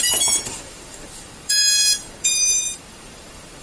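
An 18650 cell clicks into the nano quad's battery holder, and the quad powers up: its ESCs play a quick run of rising startup tones through the brushless motors, followed about a second later by two separate beeps, the second higher-pitched.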